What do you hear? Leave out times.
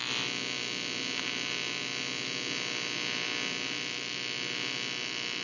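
AC TIG welding arc on aluminum: a steady electric buzz with many even overtones. A lower steady hum, joined by a hiss, comes first.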